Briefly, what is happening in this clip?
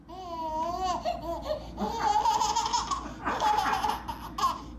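A baby laughing in a string of short bursts, after a high, wavering vocal sound.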